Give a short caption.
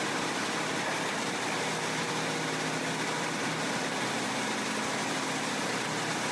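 LeisuWash touch-free car wash's overhead arm spraying high-pressure water over a foam-covered car, the rinse that clears the foam: a loud, steady hiss of spray with a low hum beneath.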